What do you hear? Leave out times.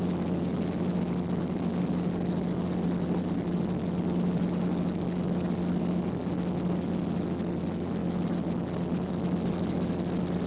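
Helicopter running steadily in flight: a loud, unbroken engine and rotor drone at a constant pitch.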